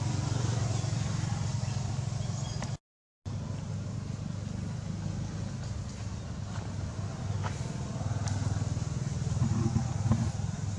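Steady low motor rumble with a few faint clicks. It cuts out completely for about half a second a little over two and a half seconds in.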